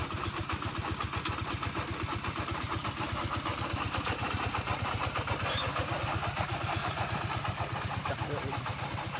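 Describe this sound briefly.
Công nông farm vehicle's single-cylinder diesel engine running steadily with a fast, even firing beat.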